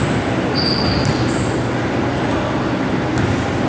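Steady din of an indoor basketball gym during a game, with a few short high squeaks, the loudest about a second in, and a couple of sharp taps.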